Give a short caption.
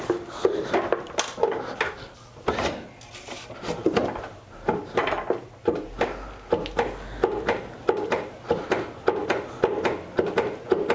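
Wooden foot-treadle lathe being pedalled.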